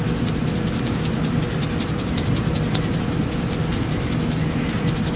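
A hand rubbing briskly up and down a sweater-covered forearm in a self-massage: faint, quick, rapidly repeated brushing strokes of palm on fabric that thin out over the second half, over a low steady hum.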